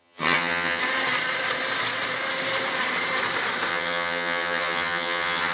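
Countertop electric blender switched on about half a second in, then running steadily, pureeing chopped tomatoes and onion into a smooth sauce.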